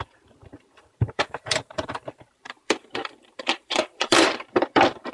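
Clear plastic blister packaging being handled and pried open: an irregular run of crackles, clicks and snaps that starts about a second in, with the loudest crackle about four seconds in.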